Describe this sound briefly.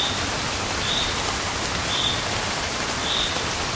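Gentle rain falling in a steady hiss.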